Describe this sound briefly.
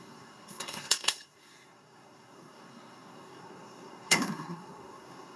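Hollow plastic wiffle balls clattering against each other and a plastic bucket as one is picked out and set on the tee.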